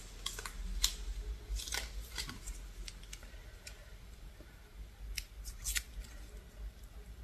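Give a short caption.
Photocards and their small wrapper being handled and unwrapped by hand.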